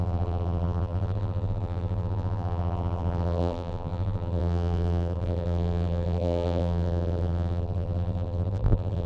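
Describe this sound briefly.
2023 Yamaha R1's crossplane inline-four engine running at low revs as the bike is ridden away.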